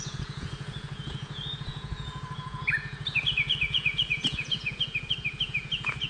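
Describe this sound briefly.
Wild birds singing at dawn.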